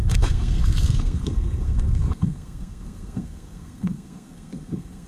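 Wind buffeting the camera microphone with a low rumble, which drops away about halfway through. A few light clicks and knocks follow.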